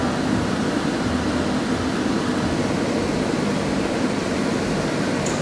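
Steady background hiss with a faint low hum, like room ventilation or air-handling noise. The soldering iron heating the thread makes no sound that stands out above it.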